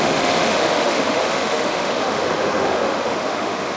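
Ocean surf breaking and washing over a lava-rock shoreline: a steady rushing hiss that slowly fades.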